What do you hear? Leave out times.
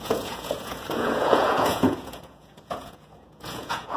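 Clear plastic stretch wrap being pulled off a handheld roll and wound tight around a birdhouse, crackling and crinkling in short, irregular spells with brief pauses between them.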